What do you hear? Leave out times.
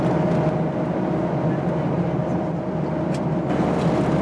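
Steady in-flight cabin noise of a Boeing 737-800: the CFM56-7B turbofans and the airflow over the fuselage make an even roar.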